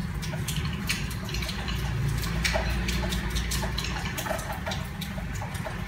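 Soft, irregular clicks of a crochet hook working yarn through a round of single crochet stitches, over a low steady hum.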